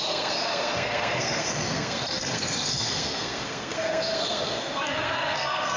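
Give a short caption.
Basketball game on an indoor wooden court: a basketball bouncing, sneakers squeaking, and players calling out, all echoing in a large sports hall.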